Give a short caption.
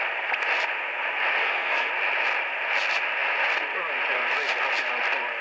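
Weak shortwave AM broadcast on 5020 kHz coming through a Sangean ATS-909X's speaker: heavy hiss with frequent static crackles over a faint voice, and a thin steady tone running under it.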